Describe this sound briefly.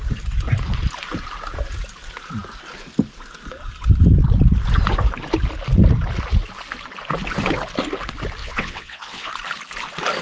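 Water sloshing and slapping against the hull of a small boat drifting on a choppy sea, uneven.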